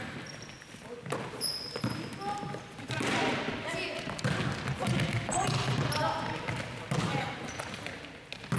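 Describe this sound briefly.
A ball being hit and bouncing on a sports-hall floor again and again, each knock echoing in the large hall, amid players' voices.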